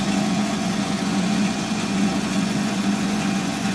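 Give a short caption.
Gryphon C-40 diamond band saw running steadily with a constant low hum, its diamond wire blade cutting through an acan coral's stony skeleton.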